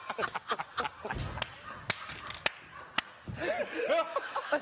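Several people laughing hard together. A few sharp knocks come through the first half, and loud laughs rise and fall near the end.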